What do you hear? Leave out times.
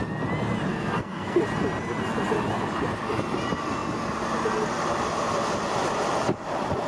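Steady road and engine noise of a moving car, with indistinct voices underneath.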